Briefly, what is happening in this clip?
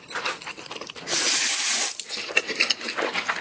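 Close-miked eating of spicy instant noodles.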